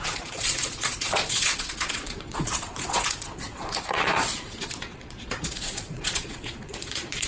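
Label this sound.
card pack wrapper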